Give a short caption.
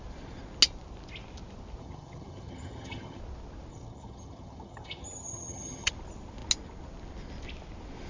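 Outdoor ambience with high, thin bird calls: short chirps and two longer flat whistles. Several sharp clicks or snaps, about five, are the loudest sounds, over a steady low background rumble.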